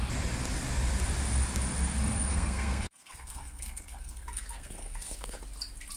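Steady outdoor background noise with a low rumble, cut off abruptly about two and a half seconds in and replaced by quieter room tone with scattered faint small clicks.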